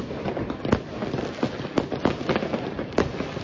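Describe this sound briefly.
Many fireworks going off at once: a dense, unbroken run of overlapping cracks and bangs with no pause.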